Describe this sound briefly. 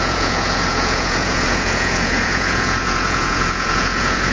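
Powertrac Euro 60 tractor's diesel engine running steadily at about 1000 rpm under load, driving a rice mill through its PTO shaft, with the mill's machinery running along with it in a steady whir.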